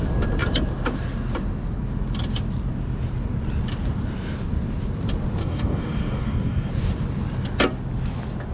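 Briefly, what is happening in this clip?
Hand wrench working on the steel motor-mount bolts of an exhaust fan as they are tightened: a few scattered sharp metallic clicks and clinks over a steady low rumble.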